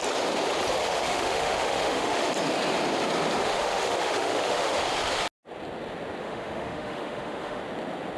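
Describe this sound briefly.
River water rushing steadily over a shallow, rocky riffle.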